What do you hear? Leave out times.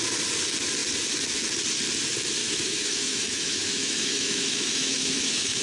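N-gauge model Keihan electric train running on canted curved track: a steady rattle of wheels on the rails with motor hum.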